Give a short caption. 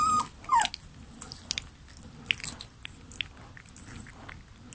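German pinscher puppies play-fighting, giving short high-pitched yelps that fall in pitch, in quick runs of several.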